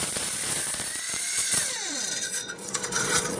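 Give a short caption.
Crack-cleaning tool's cutting wheel grinding a groove into a concrete block: a high motor whine that dips and rises in pitch with the load, over a gritty scraping.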